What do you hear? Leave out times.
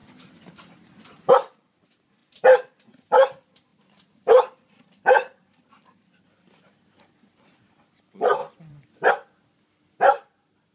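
A dog barking.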